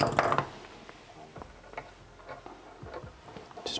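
Small metal handling sounds at a workbench: a clatter as wire scissors are put down near the start, then faint scattered clicks as the cut stainless steel wire is wrapped around its clip.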